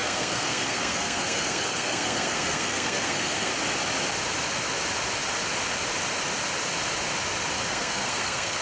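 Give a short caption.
Waterfall.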